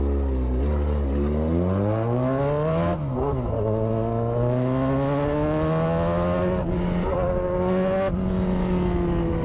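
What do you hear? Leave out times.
Kawasaki Z1000's inline-four engine under hard acceleration in a pickup test. It revs up through the gears.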